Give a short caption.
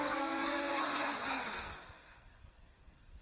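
Syma W1 brushless quadcopter's motors and propellers humming steadily close by.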